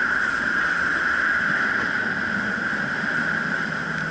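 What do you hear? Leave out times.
Jet ski engine running at low speed.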